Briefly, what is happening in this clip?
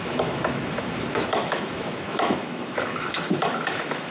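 Oil filter pliers gripping and working a spin-on oil filter loose on a mower engine: irregular metal clicks and knocks.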